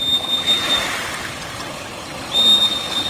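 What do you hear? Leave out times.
Outdoor wind and water ambience with a low rumble of wind on the microphone.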